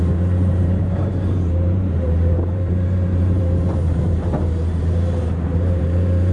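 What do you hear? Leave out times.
Komatsu PC210 hydraulic excavator's diesel engine running steadily under working load as it digs sand, a low drone with a steady high-pitched whine above it.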